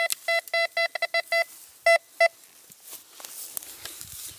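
Handheld metal detector beeping over a buried metal target: a quick run of about a dozen short, identical tones that stops about two seconds in. Soft rustling follows.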